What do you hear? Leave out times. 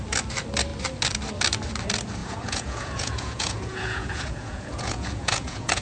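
Large scissors cutting through fabric.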